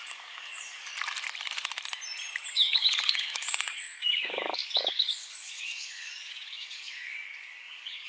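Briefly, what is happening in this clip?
Many songbirds singing and calling together, with high chirps and quick rising and falling whistles throughout.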